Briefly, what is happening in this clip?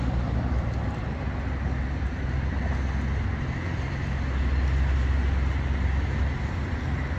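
Road traffic.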